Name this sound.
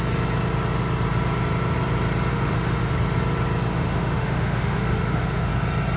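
engine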